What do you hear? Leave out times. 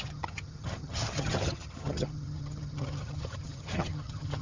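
Cardboard boxes being handled: scuffing and light knocks as a box is lifted out and set down on a wooden tabletop.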